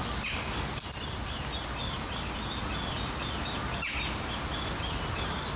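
Birds chirping and calling, a run of quick chirps with a few sharper calls about half a second in, around a second, and near four seconds, over a steady low rumble.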